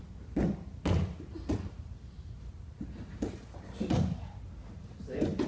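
Dull thumps and slaps of bodies and hands hitting a foam grappling mat during a jiu-jitsu roll, a handful of separate knocks with the loudest pair about half a second in and another about four seconds in.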